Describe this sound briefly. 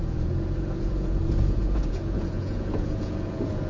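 4x4 engine running at low revs as the vehicle crawls over a rocky track, a steady drone with small shifts in pitch, with scattered clicks and knocks over it.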